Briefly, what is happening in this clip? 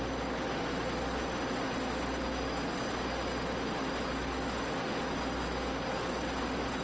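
Taiwan Railway DR1000 diesel railcar standing at the platform with its engines idling.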